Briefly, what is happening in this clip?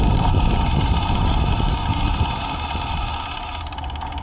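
Riding noise from a Space Scooter on pavement.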